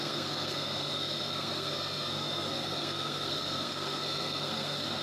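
Fox Domotics FDT-35-S tubular roller-blind motor running with a steady hum, winding the blind up toward its set upper limit.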